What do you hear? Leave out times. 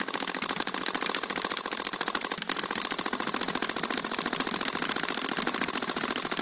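Shocker SFT electropneumatic paintball marker firing.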